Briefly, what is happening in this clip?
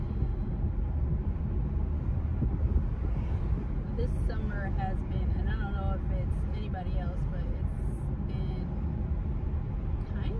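Steady low rumble of road and engine noise inside a moving car's cabin.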